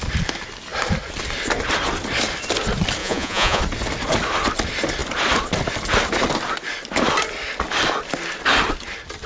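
A person breathing hard in repeated gasps, with footsteps and knocks on rocky ground and wind rumbling on the microphone.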